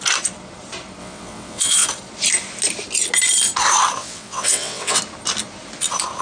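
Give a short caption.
Metal parts of a disassembled Abu Garcia Ambassadeur 1500C baitcasting reel clinking and tapping as they are handled and set down on a wooden table. Scattered clicks.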